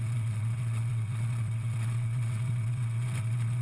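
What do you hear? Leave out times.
Suzuki Hayabusa's inline-four engine running steadily at highway cruising speed, mixed with the rush of wind.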